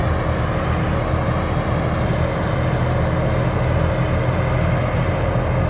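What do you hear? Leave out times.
Kubota SVL95 compact track loader's diesel engine running steadily under load, driving a Skid Pro 84-inch snow blower that is throwing snow, with a steady droning tone.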